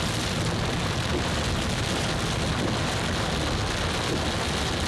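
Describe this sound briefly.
Heavy rain pouring down, a loud steady hiss with a low rumble underneath.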